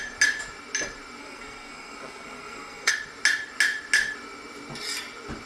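Hand hammer striking a red-hot steel lock shackle over the horn of an anvil, shaping its bend, each blow ringing. Four blows, a pause of about two seconds, four more, and a softer knock near the end.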